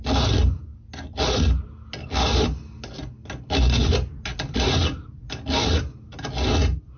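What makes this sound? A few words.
file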